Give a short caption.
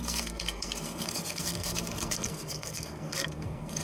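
Small wire brush scraping and scrubbing buildup out of the slotted stainless steel pellet box of a Ninja Woodfire outdoor grill: a run of short scratchy strokes.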